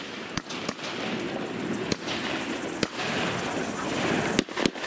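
Distant shotgun shots, about eight of them at irregular intervals with a quick run of three near the end: another party of duck hunters firing at a flock passing high overhead.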